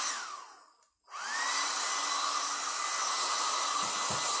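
Small handheld hair dryer blowing. It is switched off within the first second, its motor whine falling away, then switched back on about one and a half seconds in, the whine rising and holding steady. A couple of soft knocks near the end.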